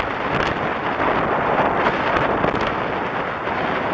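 Storm wind blowing across the microphone, over the steady rush of surf breaking on the beach.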